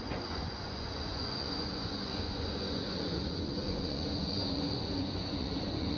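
Melbourne E-class low-floor tram rolling slowly past at close range as it pulls into a stop, with the noise of steel wheels on rail. Over it sit a steady low hum and a high steady whine, the high one dipping slightly in pitch near the end.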